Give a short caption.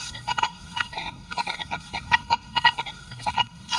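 Nokta Legend metal detector in its Gold Field program, sounding a rapid, irregular run of short beeps as the coil sweeps over foil- and junk-filled ground. It is too busy a signal to pick out single targets.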